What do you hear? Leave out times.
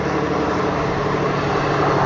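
Seino Railway DD403 diesel locomotive's engine running as it moves a train of hopper wagons, growing steadily louder as it comes closer.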